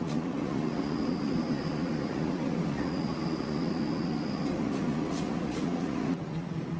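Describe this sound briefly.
Steady mechanical drone of tyre-shop machinery, with a faint high whine early on.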